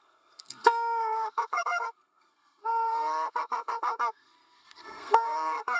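Greylag goose call blown three times, each phrase a long honk followed by a quick run of shorter honks, imitating greylag geese to lure a passing flock.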